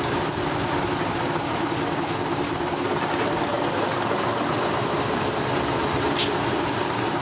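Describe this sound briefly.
Diesel engine of a 153 hp Walker rail motor power unit running steadily, its note wavering slightly up and down.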